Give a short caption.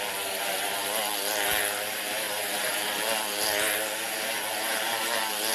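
Motorcycle engine running hard as it laps the vertical wooden wall of a wall-of-death drum.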